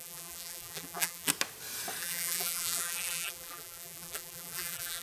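Razor knife blade drawn along a steel ruler, cutting a sheet: a few light clicks as the blade is set, then a scratchy cutting stroke of under two seconds, and a fainter second stroke near the end.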